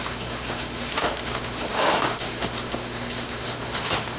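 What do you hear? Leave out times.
Plastic wrapping rustling and crinkling now and then as a long plastic-wrapped package is handled and lifted, over a steady low hum.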